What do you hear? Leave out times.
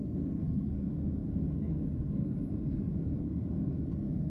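Steady low roar inside the cabin of a Boeing 737-700 climbing after takeoff: its CFM56-7B turbofans and the airflow over the fuselage, heard from a window seat over the wing, with no change in pitch.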